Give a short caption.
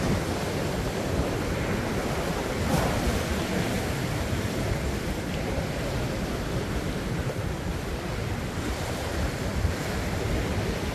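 Winter sea waves surging and breaking on a rocky shore, with wind buffeting the microphone.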